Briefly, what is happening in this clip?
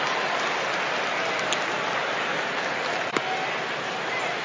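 Ballpark crowd murmur: a steady background of many indistinct voices from the stands between pitches.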